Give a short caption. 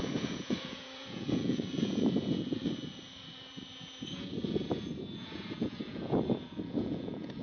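Alien 600 V2 radio-controlled model helicopter running, lifting off and climbing away: a steady high whine from its drive and rotor head over rotor noise.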